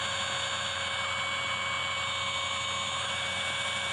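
Car starter motor spinning steadily under an electric speed controller, drawing about 20 amps: a steady mechanical hum with a few high, steady whining tones.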